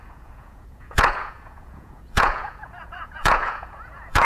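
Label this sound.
pistol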